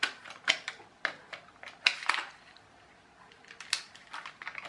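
Sharp plastic clicks from the buttons of a toy steering-wheel infrared remote being pressed: a quick run of clicks over the first couple of seconds, then a second cluster near the end as the plastic wheel is handled and turned over.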